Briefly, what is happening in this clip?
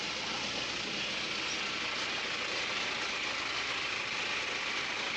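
Motor vehicle engine running close by on a busy market street.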